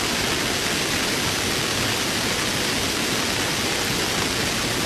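Heavy rain falling steadily, an even hiss that does not change.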